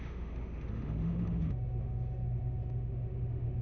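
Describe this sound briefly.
JCB Loadall telehandler's diesel engine running steadily, heard from inside the cab.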